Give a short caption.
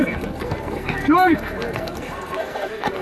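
A pair of draught horses stamping their hooves on dry dirt as they strain to drag a heavy log, with a few short shouts from men urging them on.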